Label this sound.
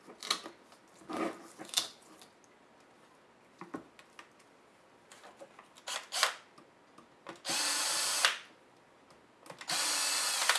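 cordless drill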